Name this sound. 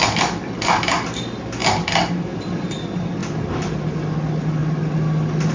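ceiling fan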